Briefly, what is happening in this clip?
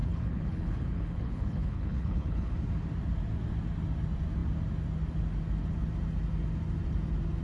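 1964 Plymouth Valiant cruising, heard from inside the cabin: a steady, nice and quiet low hum of engine and tyres.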